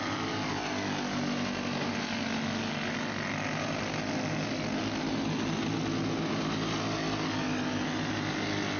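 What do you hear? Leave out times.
Several dirt-track racing go-kart engines running together around the oval, a steady drone of small engines whose pitch rises and falls as the karts pass.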